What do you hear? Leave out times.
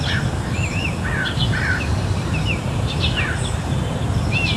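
Summer forest ambience: several small birds chirping and singing in quick runs of short repeated notes, over a steady low background rumble.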